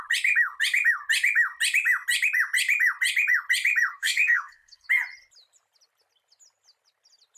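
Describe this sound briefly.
Poksay mantel (black-throated laughingthrush) singing in four loud bouts of rapid repeated notes.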